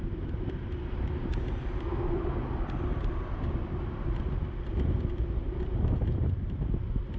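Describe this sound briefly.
Wind rushing over the microphone and road noise while riding a bicycle along a road in traffic.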